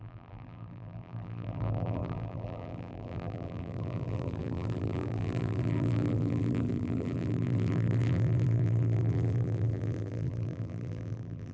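Twin-engine turboprop airliner climbing out after take-off and passing low overhead. The propeller and engine drone swells to a peak about seven and a half seconds in, its pitch dropping as the aircraft passes, then fades as it moves away.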